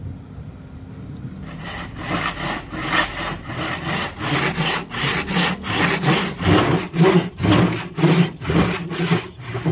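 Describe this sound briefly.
Handsaw cutting into a hardwood axe handle held in a vise, in rhythmic back-and-forth strokes with short pauses.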